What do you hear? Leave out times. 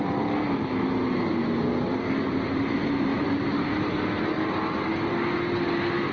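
Sportsman dirt-track race cars running at speed around the oval, their engines making a loud, steady drone. The pitch rises and falls as the cars lap the track.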